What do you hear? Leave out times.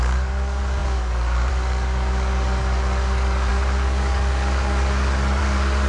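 White farm tractor's engine running under load while plowing snow.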